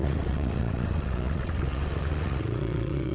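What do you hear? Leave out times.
Motorcycle engine running at low speed over a rough dirt track, heard from the rider's seat, its pitch rising and falling with the throttle.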